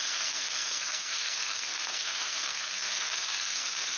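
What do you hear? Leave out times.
Torpedo scad frying in hot oil in a nonstick wok with a steady, high sizzle. A few light knocks and scrapes of a metal spatula sound as the fish is turned.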